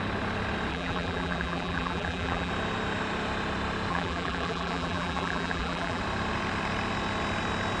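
A steady mechanical hum with several constant tones, like a small motor running without change.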